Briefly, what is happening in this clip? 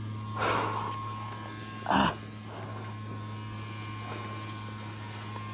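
A steady low hum.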